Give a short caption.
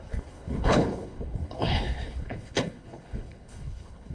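A few separate knocks and clunks from opening up the car to check its engine oil.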